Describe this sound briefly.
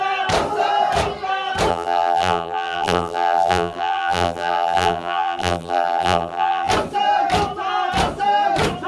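A group of men chanting a noha together in unison while beating their chests in matam.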